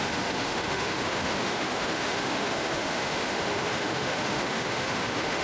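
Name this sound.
rain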